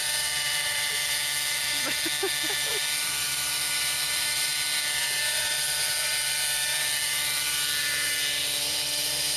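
Velocity 50 nitro radio-controlled helicopter's glow engine and rotors running steadily in a low hover, a constant high-pitched whine with no change in pitch.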